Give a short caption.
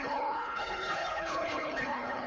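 Church tower bells heard from inside the bell chamber of a ring of six with the tenor in A♭.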